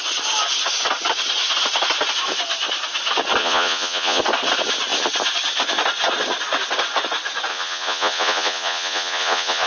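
A miniature railway train running, heard from aboard a carriage: the wheels click and rattle irregularly on the track over a steady hiss.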